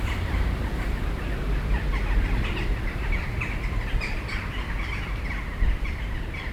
lippstadt, friedrichstraße, crows tree
in the evening. crows gathering in two trees along the silent water arm of the lippe river
soundmap nrw - social ambiences and topographic field recordings